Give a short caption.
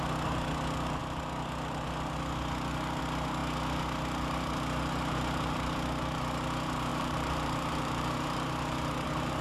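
John Deere 1032 snowblower, fitted with a 16 hp engine, running steadily under load while throwing snow out of its chute, with the rush of snow through the machine.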